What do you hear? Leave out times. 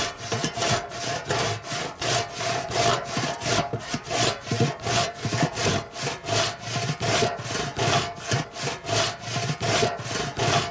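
Large Japanese maebiki (whaleback rip saw), freshly restored and sharpened, ripping through a wooden beam with rapid, even rasping strokes.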